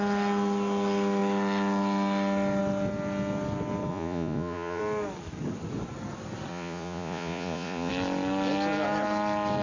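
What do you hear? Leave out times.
Radio-controlled model airplane's motor and propeller running in flight, a steady buzzing note.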